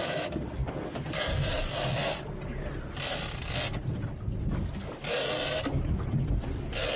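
Large lever-drag game fishing reel being wound in short spells about every two seconds, its gears whirring as line is won back on each drop of the rod during a long fight with a heavy fish.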